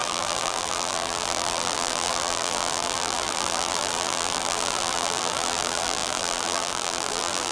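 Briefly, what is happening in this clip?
Large public fountain running: a tall cone of water jets crashes onto a wide bowl and pours over its rim in many streams into the basin. The result is a steady, loud splashing rush.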